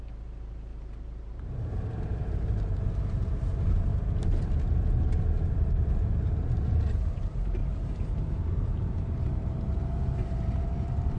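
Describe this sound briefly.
Car heard from inside the cabin.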